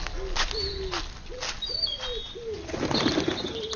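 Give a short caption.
Outdoor birdsong.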